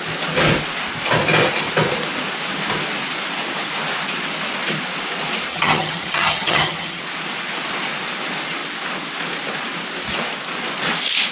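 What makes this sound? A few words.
metal clanking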